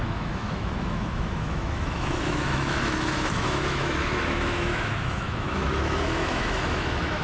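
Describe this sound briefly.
Road traffic.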